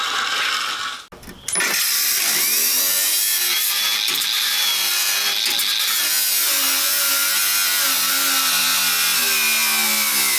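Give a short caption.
An 18-volt cordless angle grinder cutting into the rusty steel battery tray in several runs, its motor pitch sagging under load and winding down each time it is released. Between runs there are short clicks and knocks.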